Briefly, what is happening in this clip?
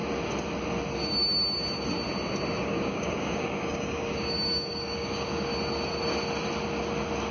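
Freight train of grain hopper wagons rolling slowly past, a steady rumble of wheels on the rails.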